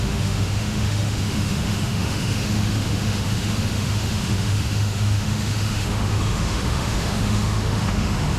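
Pork belly sizzling in iron pans over an open gas burner, under a steady low roar from the burner.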